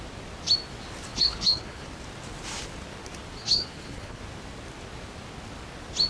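A small bird calling: about six short, high chirps, each dropping sharply in pitch, some coming in quick pairs.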